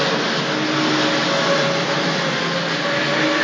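Vintage 00-scale three-car model train running on three-rail track, its ribbed wheels making a loud, steady rolling rumble on the rails, with a wavering motor hum over it.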